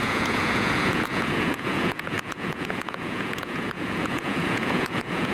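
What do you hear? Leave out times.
Godafoss waterfall: the steady rushing roar of the falls, with wind buffeting the microphone in short gusts and clicks.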